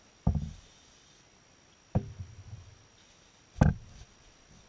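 Dull knocks of parts being handled on a wooden workbench, three of them about a second and a half apart, the last the loudest. A short hiss of aerosol spray follows just after the first knock.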